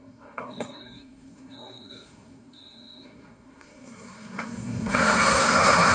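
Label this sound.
blender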